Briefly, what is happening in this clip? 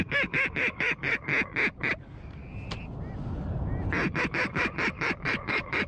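Duck quacking, loud and close.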